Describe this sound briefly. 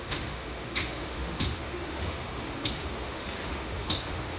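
Footsteps on a hard surface.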